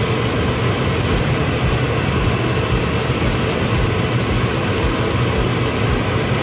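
A pan of oily sauce bubbling on the stove: a steady hiss of simmering with a low, steady hum beneath it.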